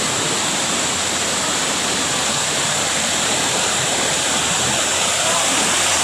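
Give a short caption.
Shallow stream flowing over rocks and stones, a steady wash of running water.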